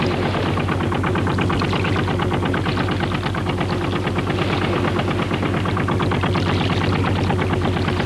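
Wooden junk's inboard engine chugging steadily: a rapid, even knocking over a low hum.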